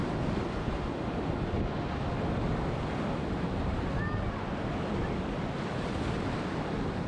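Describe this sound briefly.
Whitewater rapids of a river running at high water: a steady, loud rush of churning water, with some wind buffeting the microphone.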